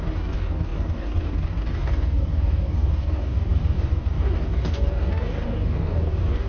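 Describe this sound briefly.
U445 DT 4x4 tractor's four-cylinder diesel engine running steadily under way, heard loud from inside the open cab, with a few sharp clicks and rattles.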